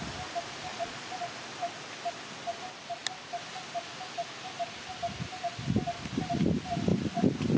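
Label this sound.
bird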